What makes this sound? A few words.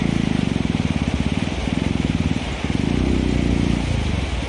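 motorcycle engine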